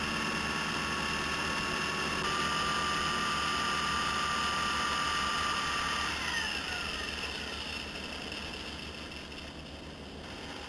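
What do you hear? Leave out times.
A model train running past on garden track, its wheels and motor giving an even whirring rattle.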